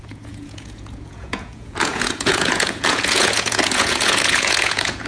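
Shiny plastic Model Magic modeling-compound pouch crinkling as it is handled, starting about one and a half seconds in and lasting about three and a half seconds. Before that there are only faint soft handling sounds.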